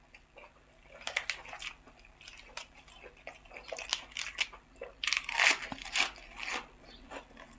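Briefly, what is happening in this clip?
A person chewing and crunching crisp raw vegetable stalks and a spicy pork-intestine salad, in runs of sharp crunchy bites.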